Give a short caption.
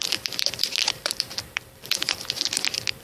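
Plastic Gobstoppers candy packet squeezed and pinched close to the microphone.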